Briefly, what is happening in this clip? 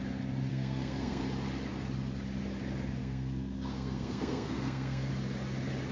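Small waves washing and surging over rocks and sand at the shoreline, over a steady low motor hum.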